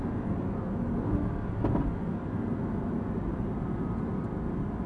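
Mercedes-AMG sports car's engine and road noise heard from inside the car at track speed, a steady low rumble as the car slows from about 70 to 50 mph under braking for a corner.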